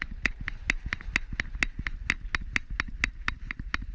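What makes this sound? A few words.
camera harness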